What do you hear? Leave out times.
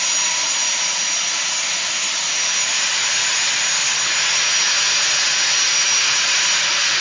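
Steady high whine and hiss of jet turbine engines running on an airfield flight line.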